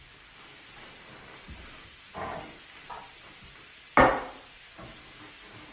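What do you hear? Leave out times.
Bacon sizzling slowly in a pan on low heat as its fat renders, a steady hiss.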